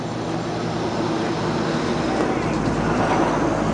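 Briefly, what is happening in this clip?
Night insects chirping in a steady, high chorus.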